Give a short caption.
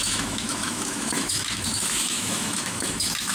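An automatic screen printing machine for oil filters running, with its steel filter canisters clinking and clacking against one another and the conveyor many times over a steady machine hum. Short hissing bursts come and go throughout.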